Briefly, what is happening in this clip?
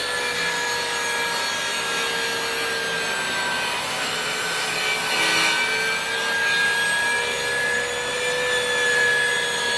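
TACKLIFE MTS01A 10-inch, 15-amp table saw running with a steady motor whine, its blade ripping a long strip of wood trim; the pitch wavers slightly now and then as the wood is fed through.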